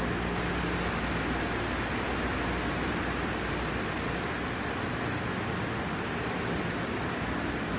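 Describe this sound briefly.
Steady rushing hiss of water spray and running wash equipment inside an automatic tunnel car wash.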